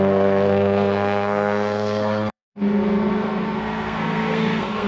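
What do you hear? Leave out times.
Rally car engine running hard at high revs.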